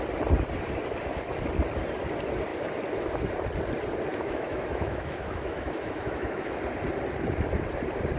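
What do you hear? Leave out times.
Shallow sea water washing steadily over rocks and sand at the water's edge: a continuous rushing and lapping of small waves.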